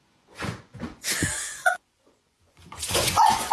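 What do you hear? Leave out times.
Bathwater sloshing in short bursts.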